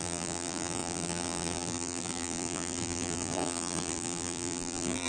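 Thick chicken curry simmering in a steel pot on a gas stove, a steady bubbling, sizzling hiss, with a faint scrape of a ladle about three and a half seconds in.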